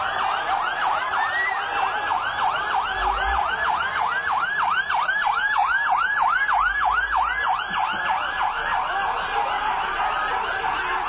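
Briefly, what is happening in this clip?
Fire engine siren on a fast yelp.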